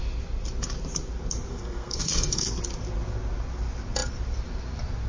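A few light clicks and taps from handling a car engine computer's circuit board in its metal case, with a small cluster about two and a half seconds in, over a steady low hum.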